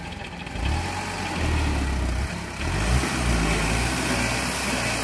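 Rice harvester's engine running, then revving up under heavy load about a second in and holding there as the machine strains to climb a steep, muddy slope.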